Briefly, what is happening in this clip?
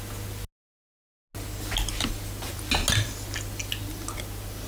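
Close-miked eating sounds: wet mouth smacks and chewing clicks that come in several short clusters.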